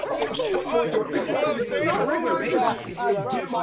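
Many voices talking over one another at once: overlapping chatter.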